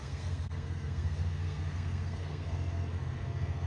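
An engine running with a steady low rumble.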